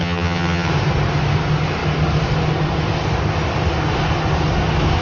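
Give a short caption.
CFM56-7B turbofan engines of Boeing 737-800 airliners at taxi power: a steady, loud jet engine noise with a low, even hum underneath.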